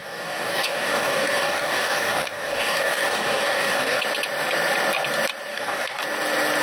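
Light clicks and taps of a gloved hand working among plastic and metal engine-bay parts, brushing against a rubber intake duct, over a steady hiss; a quick cluster of clicks comes about four seconds in.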